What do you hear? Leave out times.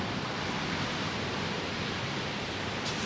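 A steady, even rushing noise.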